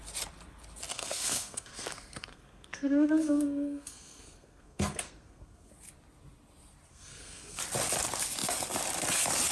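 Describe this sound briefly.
White paper gift bags rustling and crinkling as they are pulled out of a burlap sack.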